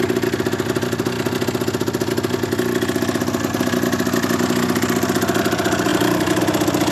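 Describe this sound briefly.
Suzuki RG125's single-cylinder two-stroke engine idling through its stock (OEM) exhaust.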